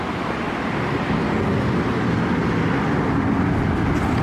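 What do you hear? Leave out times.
Outdoor traffic ambience from a nearby road: a steady wash of passing vehicles.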